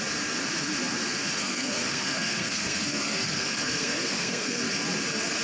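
A steady high hiss, with faint indistinct voices underneath.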